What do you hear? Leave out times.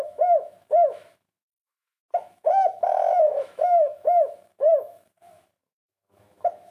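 Spotted dove cooing in repeated phrases, each a quick run of short, arched coos around one drawn-out coo.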